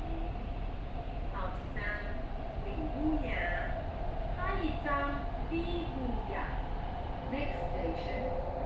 苓雅區正大里, Kaohsiung City - Orange Line (KMRT)
from Cultural Center station to Weiwuying Station